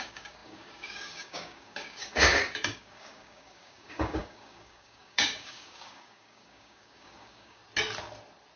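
Metal cooking utensils knocking and scraping against a stainless steel pan as fried rice vermicelli is tossed. The knocks come at irregular intervals, a few seconds apart, and the loudest is about two and a half seconds in.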